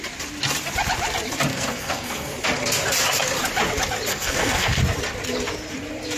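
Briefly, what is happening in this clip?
Young pigeons cooing in a loft.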